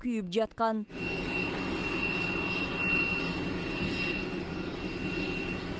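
Steady jet airliner engine noise with a thin, high whine held throughout, starting about a second in.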